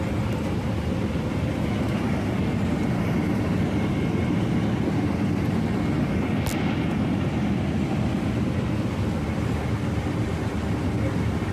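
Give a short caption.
Combine harvester running steadily while cutting a cereal crop, heard from inside its cab: a continuous low drone of the engine and threshing machinery.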